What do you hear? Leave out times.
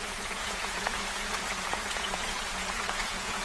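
Steady water sound: an even rushing hiss with scattered small drip-like ticks. It is the water-sound bed in which subliminal affirmations are layered.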